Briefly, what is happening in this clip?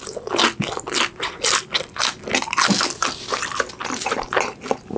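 Close-miked crunching and chewing of a fried sweet potato cheese stick, its crisp wrapper crackling in quick clusters with each bite and chew.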